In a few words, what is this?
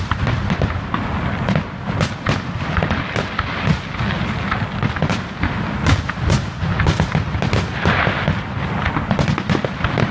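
fireworks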